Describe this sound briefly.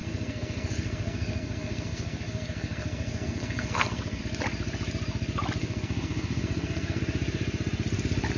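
A small engine running steadily at an even idle.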